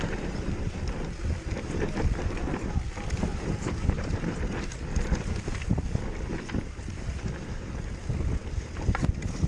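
Wind rushing over the microphone on a fast downhill mountain-bike descent, with frequent sharp knocks and rattles from the bike over rough ground.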